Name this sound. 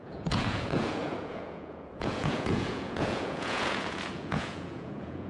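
fireworks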